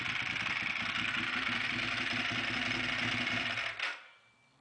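Ducati Monster S4RS's Testastretta L-twin breathing through a Termignoni full exhaust system, idling loudly and steadily. The sound cuts off suddenly about four seconds in.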